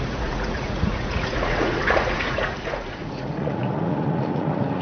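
Shallow creek water trickling and running, with a louder surge of water about two seconds in; after about three seconds it settles into a softer, steadier flow.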